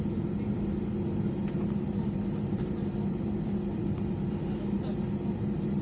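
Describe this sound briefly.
Steady cabin hum of an Airbus A320-232 taxiing, its IAE V2500 turbofans at low taxi power, heard from inside the passenger cabin, with a few faint ticks.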